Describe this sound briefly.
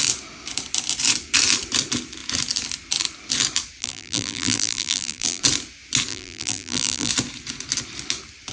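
M&M's candies clicking and rattling against one another and the bowl as fingers push and sort them: a steady run of small, irregular clicks.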